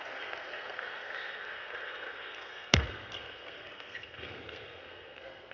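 Table tennis rally: short, sharp clicks of a celluloid-type ball off rubber-faced bats and the table top, over steady hall ambience. One much louder thump comes about three seconds in.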